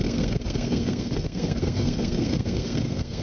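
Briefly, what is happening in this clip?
Sport motorcycle cruising at steady freeway speed: the engine holds a steady hum under loud wind rushing over the helmet-mounted microphone.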